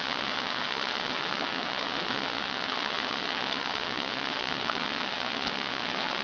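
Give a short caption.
Creek water flowing.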